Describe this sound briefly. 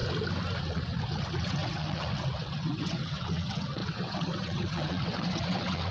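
Sea water washing and trickling over a pebble shore, a steady rush.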